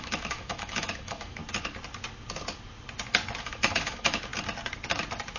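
Typing on a Cooler Master CMStorm Novatouch TKL keyboard with Topre hybrid capacitive switches: a quick, uneven run of keystrokes that stops near the end.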